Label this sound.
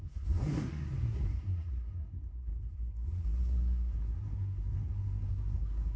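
car engine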